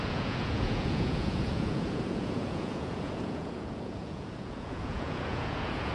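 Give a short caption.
Ocean surf breaking and washing up a pebble beach: a continuous rush that swells and eases as each wave comes in and draws back over the stones.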